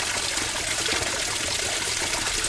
Soundscapes > Nature
Water stream fast flow
small stream flowing fast in a forest